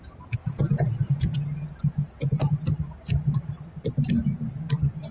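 Typing on a computer keyboard: a quick, irregular run of key clicks as a line of text is entered.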